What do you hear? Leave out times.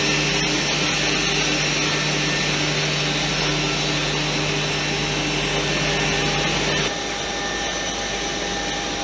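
CNC edge-banding machine running with its dust extraction: a continuous whir with a few steady tones.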